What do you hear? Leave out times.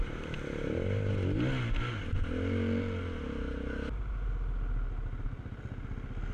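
Off-road motorcycle engine heard from the rider's helmet camera while riding a dirt track, its pitch rising and falling as the throttle is opened and closed.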